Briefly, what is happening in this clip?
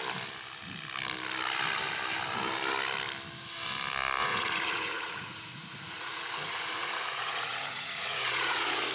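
Electric Mikado Logo 700 radio-controlled helicopter in flight: a steady motor and rotor whine with whooshing blade noise that swells and fades as it moves around. It gets louder in several passes.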